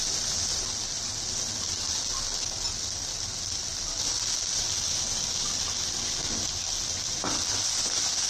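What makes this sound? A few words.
frying onions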